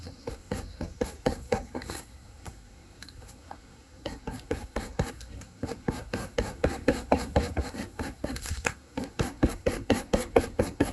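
Faber-Castell Polychromos coloured pencil scratching in fast, short back-and-forth blending strokes on hot-press watercolour paper, about five strokes a second. It pauses briefly about three and a half seconds in and stops near the end.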